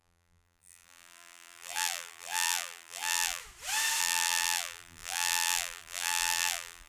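Quadcopter's four DYS BE1806 brushless motors with tri-blade 5045 props on a 4S battery, weighed down with bricks, spinning up after a couple of quiet seconds. The throttle is punched about six times: a buzzing whine rises sharply and drops back each time, with the middle punches held longer.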